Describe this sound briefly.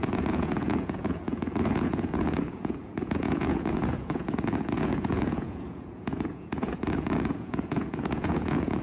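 Daytime fireworks display: a dense, nearly unbroken barrage of rapid bangs from shells bursting into white and coloured smoke.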